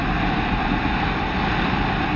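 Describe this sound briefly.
Steady rush of wind over the camera of a paraglider on a winch tow, with a faint steady tone running through it.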